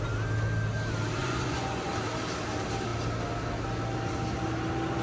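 Truck engine running steadily with a deep low hum and road noise, heard from inside the cab while driving.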